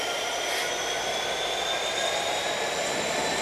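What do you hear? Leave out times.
Class 69 diesel-electric locomotive under power as it pulls through the station.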